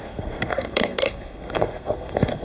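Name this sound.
knocks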